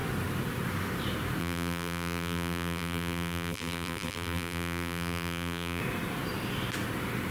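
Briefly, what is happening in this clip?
Light tapping on a smartphone's on-screen keyboard as a message is typed.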